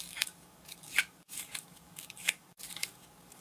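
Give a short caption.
Dry coloured craft sand poured from a plastic tub and spread over a sticky sand-art sheet with a plastic spoon, hissing and rustling in irregular bursts.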